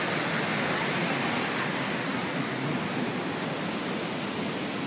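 Steady rush of a heavy waterfall and river: an even hiss of falling water with no breaks.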